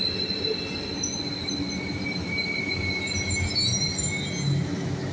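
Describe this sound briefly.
Marmaray electric commuter train braking into a station, slowing to a stop. Its wheels and brakes squeal in several high-pitched tones over a low rumble.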